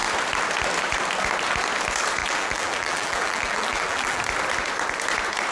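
Congregation applauding: a steady, dense stream of hand claps.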